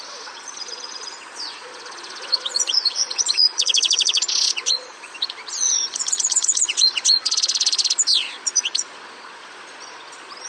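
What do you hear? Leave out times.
European goldfinch calls: several bursts of rapid, high twittering notes with quieter gaps between, over a steady faint hiss.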